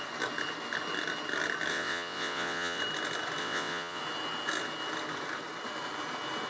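Electric mixer running steadily, its beaters whirring through butter as it is beaten until fluffy.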